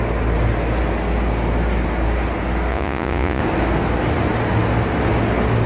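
A steady low hum with a rumble beneath it, unchanged throughout.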